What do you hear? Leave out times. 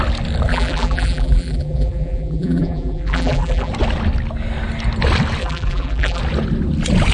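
Hooked redfish thrashing and splashing at the surface of shallow water while being played on a rod, in many short splashes over a steady low rumble.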